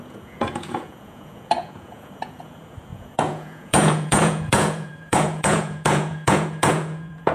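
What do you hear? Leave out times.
Hammer blows on a brush cutter's aluminium clutch housing and drum, knocking the clutch drum loose so it can be replaced. A few light knocks come first.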